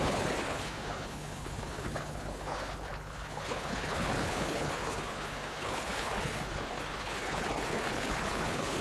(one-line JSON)
{"title": "Honeymoon Bay, Yilan - the waves", "date": "2014-07-29 16:11:00", "description": "Sound of the waves, Very hot weather, In the beach\nZoom H6+ Rode NT4", "latitude": "24.93", "longitude": "121.89", "altitude": "3", "timezone": "Asia/Taipei"}